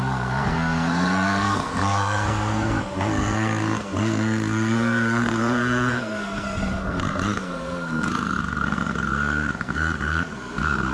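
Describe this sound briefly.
2022 Sur Ron X electric dirt bike being ridden, its motor whine rising and falling as it speeds up and slows down, over a loud rushing rumble.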